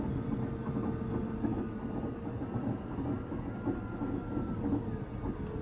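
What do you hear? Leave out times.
Caterpillar D6 bulldozer's diesel engine running under load with a whistle, over the clanking of its steel tracks as it pushes across landfill trash.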